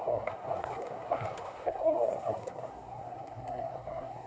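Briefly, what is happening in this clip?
Spider spinning amusement ride running, with a steady mechanical drone and irregular clanks and knocks from the rider's car and its lap bars as it swings.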